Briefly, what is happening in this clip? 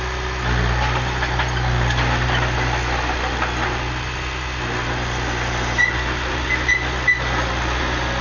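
Small D20P crawler bulldozer's diesel engine running steadily with a deep hum, with a few metallic clanks from the machine as it works.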